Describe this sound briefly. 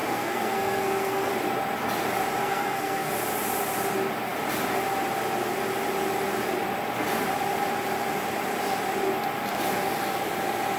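Rodin 512i wide-format banner printer running a print: a steady machine whir with a constant mid-pitched tone.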